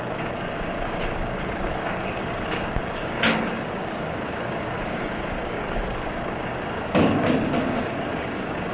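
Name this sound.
car engine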